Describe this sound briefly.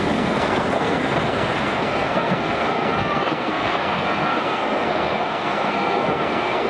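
A steam-hauled train of passenger coaches rolling past close by at speed: a steady rail roar with wheel clatter and a faint high ring.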